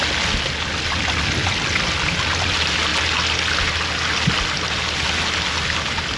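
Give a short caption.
Gray water draining through an open RV sewer gate valve and clear elbow fitting into the sewer hose: a steady rushing trickle.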